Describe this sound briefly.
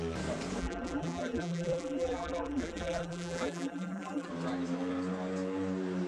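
Speedway motorcycle's single-cylinder engine revving as it laps the track, its pitch rising and falling.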